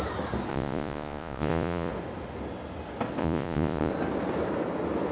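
Distant aerial fireworks going off: several sharp bangs, the loudest about one and a half seconds in, over a continuous low rumble of bursts.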